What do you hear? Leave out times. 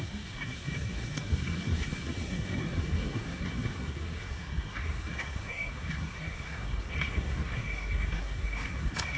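Uneven low rumble of wind buffeting the microphone outdoors, with a few faint ticks.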